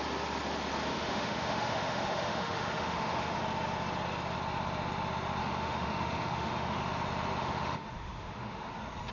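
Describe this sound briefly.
Wood-Mizer LT35 hydraulic sawmill running, its engine-driven band blade sawing lengthwise through a fire-burned log.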